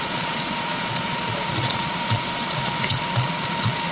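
Computer keyboard being typed on: a run of light, irregular keystroke clicks over a faint steady hum.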